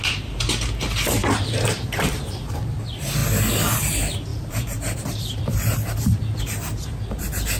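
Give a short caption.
Drawing on paper by hand: short scratchy strokes and light taps.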